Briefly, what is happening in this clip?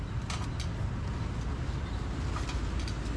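Street market ambience: a steady low rumble of motor traffic, with a few sharp clicks and knocks.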